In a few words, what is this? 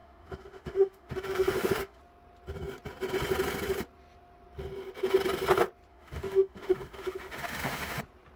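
hand saw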